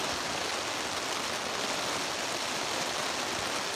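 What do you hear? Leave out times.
Heavy rain falling on the Dyneema (DCF) canopy of a Zpacks Duplex tent, heard from inside the tent as a steady hiss.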